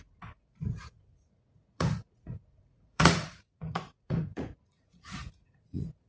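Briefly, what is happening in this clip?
Plastic bottom cover of a laptop being pressed back on by hand, its snap-fit clips latching in a string of irregular sharp clicks and knocks.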